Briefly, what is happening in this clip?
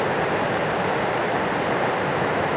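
A mountain river rushing steadily: an even wash of water noise that holds the same level throughout.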